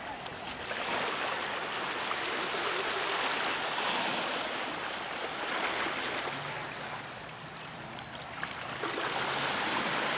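Small waves washing over the sand in the shallows, surging and easing back several times.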